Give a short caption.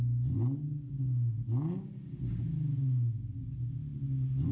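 Nissan 350Z's 3.5-litre V6 exhaust with the rear muffler deleted and the factory catalytic converters still in place. It idles.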